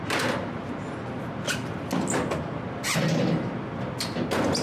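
Countertop microwave door being opened and shut, with several short knocks and clatters of things handled at it.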